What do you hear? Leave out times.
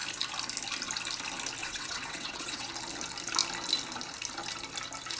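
Kitchen tap running into a plastic colander in a stainless steel sink, splashing as hands rub and rinse a bowlful of fresh red peppers under the stream.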